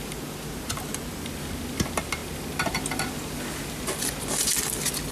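Light scattered metal clicks and taps from a small brass boiler ball being hung on the arms of a brass Hero steam engine stand and handled, with a brief cluster of louder clicks near the end.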